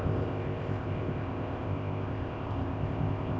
Gare du téléphérique de la Bastille le moteur au cours de la montée des cabines, les bruits de la circulation, les voix dans la file d'attente.